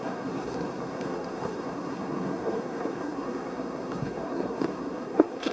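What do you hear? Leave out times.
Steady rush of flowing stream water.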